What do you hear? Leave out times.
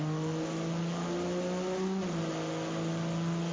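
Toyota Supra's big single-turbo inline-six at full throttle, revs climbing steadily through the gears.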